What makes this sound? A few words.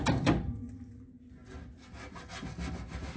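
gas torch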